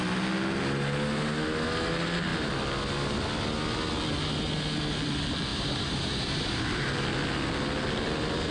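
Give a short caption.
Honda CBR125R's single-cylinder four-stroke engine running near the limit.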